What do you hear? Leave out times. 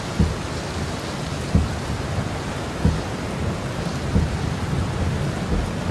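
Very heavy rain hitting the windshield and roof of a moving 2005 Subaru Forester, heard from inside the cabin as a dense, steady hiss with irregular louder surges and low thuds.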